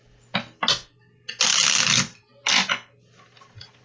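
A deck of reading cards being shuffled by hand: two short snaps, then a longer riffling rustle about one and a half seconds in, and one more snap near three seconds.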